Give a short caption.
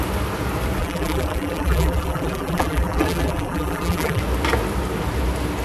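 Mixed vegetables sizzling steadily in a hot skillet while a spatula stirs them, with a few short clicks and scrapes of the spatula against the pan.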